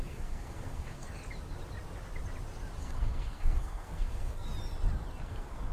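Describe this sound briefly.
Outdoor ambience: a low, uneven rumble with faint, scattered bird calls over it.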